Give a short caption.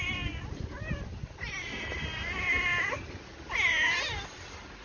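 A cat meowing repeatedly: about five meows.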